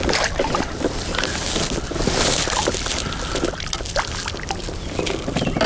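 Scattered knocks, clicks and splashing in a small fishing boat as a freshly caught bass is handled, with one sharp click about three and a half seconds in.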